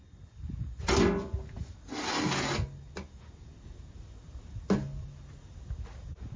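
A metal drive-on car ramp set down on packed dirt with a ringing clank, then scraped along the ground into place against the truck's front tyre. A second, shorter clank follows a few seconds later.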